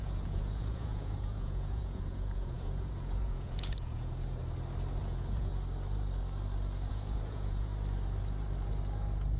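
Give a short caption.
4x4 engine running steadily at low speed as the vehicle crawls along a rough dirt track, a continuous low rumble.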